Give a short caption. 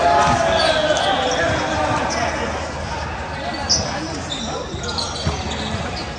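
Volleyball rally in a large echoing gym: the sharp slap of hands and arms striking the volleyball, several hits spread through the rally, under players' voices calling out.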